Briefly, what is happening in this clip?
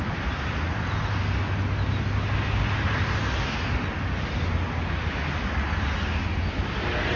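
A steady low rumble of jet aircraft engines running at the airport, swelling and easing a little.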